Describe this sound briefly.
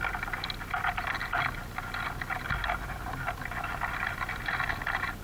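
Eurasian siskins pecking and scrabbling in a feeder tray of black sunflower seeds: a steady run of small clicks and rustles from beaks, claws and shifting seeds.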